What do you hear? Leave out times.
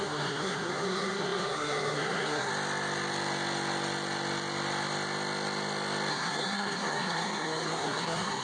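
50cc youth ATV engine revved hard in a stationary burnout, its chained-down rear tire spinning on wet, chain-lubed pavement. The engine pitch sags a little.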